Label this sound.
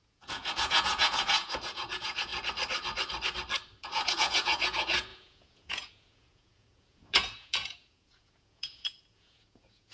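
file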